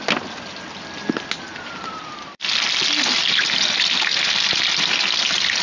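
Two whole snapper frying in hot oil in a pan. A loud, dense sizzle and crackle starts abruptly about halfway through. Before it there is a quieter background with a few sharp clicks and a faint tone that slides up and down.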